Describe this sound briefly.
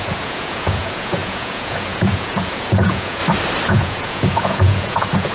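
Small waves slapping and knocking against the hull of a sit-on-top kayak.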